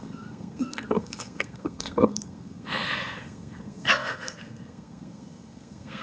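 Kittens comfort-suckling on one another's fur in place of their mother: a run of small wet sucking and smacking clicks, then two short breathy rustles.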